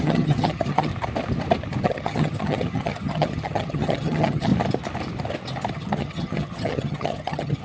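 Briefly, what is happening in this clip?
Hooves of a driven pair of harnessed horses clip-clopping steadily on a sandy woodland track, a continuous run of overlapping hoofbeats.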